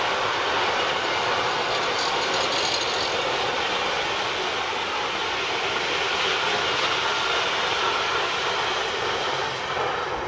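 Long freight train of container wagons carrying tank containers rolling past on the rails, a steady rush of wheel noise. The last wagons go by about nine and a half seconds in and the sound fades away.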